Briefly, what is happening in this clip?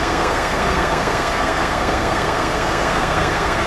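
Fire engine's engine running steadily at close range, a continuous mechanical hum.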